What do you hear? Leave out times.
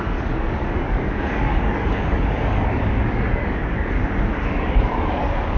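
Street traffic ambience: road vehicles passing along a city street.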